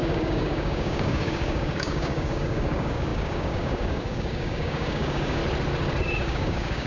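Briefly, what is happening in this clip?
Kart engine heard onboard, running steadily with its pitch slowly rising and easing off.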